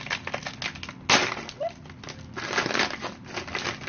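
Crinkling foil-and-plastic wrapper of a mystery pin pack being torn open by hand, with irregular crackles and one louder sudden crackle about a second in.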